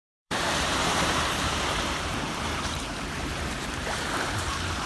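Small waves washing onto a sandy shore, with wind rumbling on the microphone; it starts suddenly about half a second in.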